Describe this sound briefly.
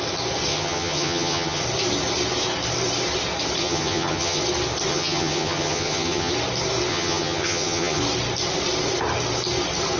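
Bathroom tap running steadily into a sink while a face is rinsed with splashed water, with a few sharper knocks.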